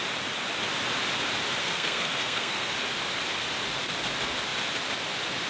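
Narada Falls, a waterfall, pouring in a steady, unbroken rush of falling water.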